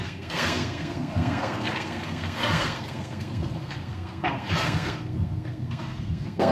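A long-handled tool scraping and pushing through wet concrete in swishes about every two seconds, with one sharp slap near the end. A steady low machine hum runs underneath.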